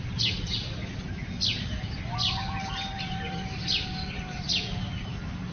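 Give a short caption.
Birds calling.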